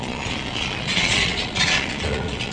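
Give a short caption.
Overhead chain conveyor of a hanging chicken-and-duck frying line running: a steady mechanical rattle with irregular clanks from the chain and hooks and a few brief squeals.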